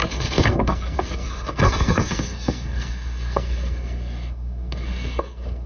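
A folded paper mailer being handled, torn open along its edges and unfolded, making scattered rustling, crackling and a few short rips, the loudest about half a second in and again about two seconds in.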